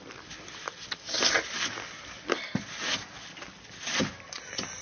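A large knife chopping fresh leafy greens against a wooden block: a series of irregular knocks, with a stretch of rustling about a second in.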